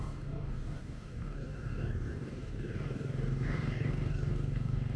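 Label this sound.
engine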